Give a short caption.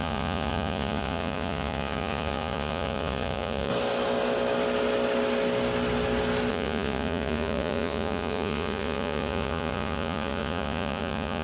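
Small engine of lawn-care equipment running steadily at working speed.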